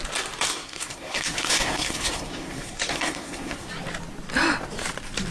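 Plastic courier mailer crinkling and tearing as it is opened by hand, with paper rustling as the documents are pulled out in a run of irregular crackles.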